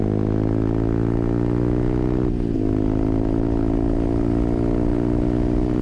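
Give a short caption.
Yamaha R15M's single-cylinder engine through an SC Project aftermarket exhaust, ridden hard: the engine note climbs and falls again and again, broken by short sudden dips at the gear changes.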